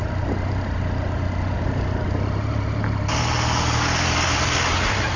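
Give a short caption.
Triumph Street Triple 675's inline-three engine with an Arrow aftermarket exhaust, running steadily at low revs while the motorcycle is ridden slowly over a rough dirt road.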